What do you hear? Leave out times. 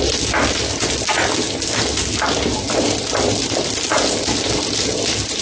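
Fresh fava beans frying in a clay cazuela, sizzling with many small crackles and pops, as a wooden spoon stirs them through the pan.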